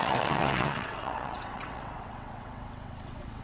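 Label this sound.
rifle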